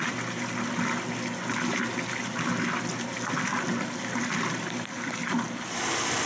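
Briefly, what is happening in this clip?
Top-loading washing machines filling with water as they agitate: first a steady motor hum under pouring water.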